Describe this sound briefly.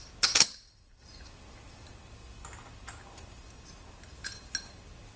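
Steel M5 bolts clinking against a metal spacer plate and each other as they are picked up and pushed through its holes.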